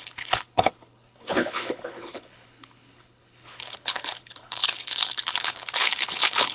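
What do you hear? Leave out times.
A cardboard box of hockey cards being torn open, with repeated sharp tearing, scraping and rustling as packs are pulled out.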